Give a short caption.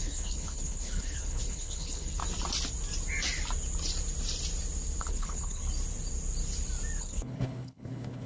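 Birds calling now and then over a steady high insect drone and a low rumble.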